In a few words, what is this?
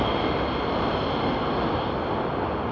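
fighter jet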